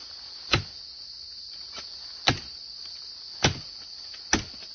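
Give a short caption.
Machete chopping at a branch.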